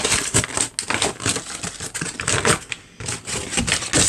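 A sheet of white paper being crumpled and handled in the hands: a dense run of quick crackles, with short pauses about a second in and about three seconds in.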